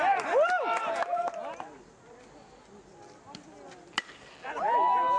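Shouting voices, then a single sharp ping of a bat hitting a pitched baseball about three and a half seconds in, followed at once by louder shouts and cheering with one long held yell.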